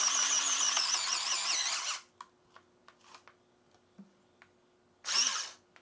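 Handheld cordless electric food chopper's small motor running with a wavering pitch for about two seconds as green onions are pushed in, then stopping. A short blip follows, then it starts again near the end, its pitch rising and then sagging. The motor has very little torque and fails to chop the onions.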